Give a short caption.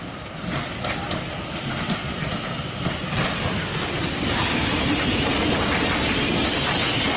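Steam train of vintage compartment coaches passing close by without stopping.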